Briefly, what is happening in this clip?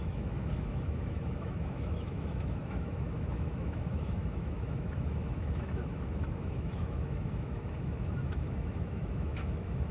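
Steady low drone of an Airbus A319's engines and airflow heard inside the passenger cabin, with a few faint clicks.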